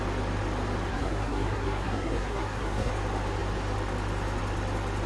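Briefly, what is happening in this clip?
Steady low hum with an even hiss of background noise, unchanging throughout; no distinct sound events.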